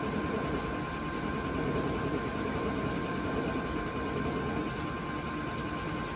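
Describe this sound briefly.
CNC lathe cutting a spinning workpiece under flood coolant: steady machine noise with a high whine held throughout.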